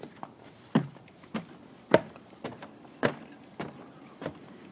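Footsteps on wooden stairs and deck boards: faint, evenly spaced knocks at a steady walking pace, a little under two steps a second.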